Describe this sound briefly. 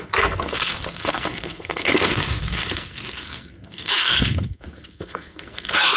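Clear plastic wrap being torn and peeled off a small cardboard box, crinkling in irregular bursts with short pauses between, along with the box being handled.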